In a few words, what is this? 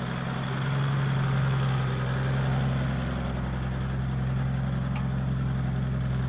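SUV engine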